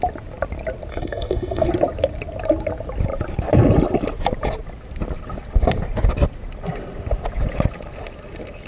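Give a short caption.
Muffled underwater sound heard through an action camera's waterproof housing.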